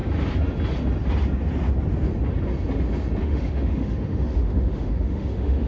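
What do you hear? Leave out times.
A freight train of covered hoppers and tank cars rolling steadily past, a continuous rumble and clatter of steel wheels on rail.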